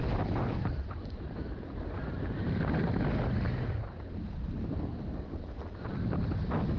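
Wind rushing over the microphone of a snowboarder's camera at speed, mixed with the hiss and scrape of the snowboard sliding over packed snow. The rumbling noise swells louder and eases three times.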